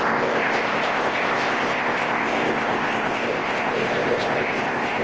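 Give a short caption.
An audience applauding, with dense, even clapping.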